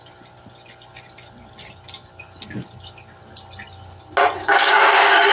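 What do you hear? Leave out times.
A few faint small clicks of coins and pebbles being handled.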